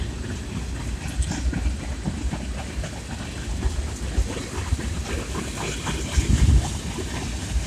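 Freight train of tank cars rolling past, with an uneven low rumble and the wheels clicking over the rail joints.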